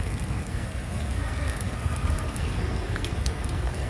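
Steady rain falling on pavement, with scattered fine raindrop ticks over a low, even rumble. A faint thin tone sounds briefly about one and a half seconds in.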